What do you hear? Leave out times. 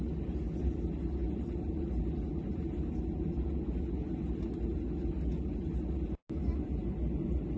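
Steady low rumble inside a parked airliner's cabin while a deicing truck sprays the wing.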